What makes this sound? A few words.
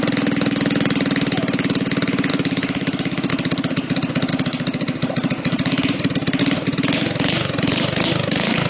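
motorcycle engine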